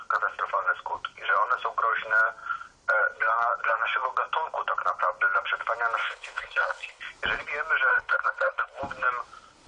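Speech only: a voice talking on without a break, thin-sounding with no bass or top end.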